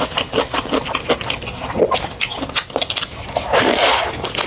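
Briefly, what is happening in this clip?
Close-miked eating: biting into and chewing a hamburger, a dense run of crunching and wet mouth clicks with a few louder bites.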